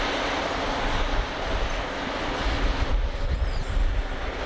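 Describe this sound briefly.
Kobelco SK200 hydraulic excavator working, its diesel engine running with a steady hum and a noisy rush that rises and falls.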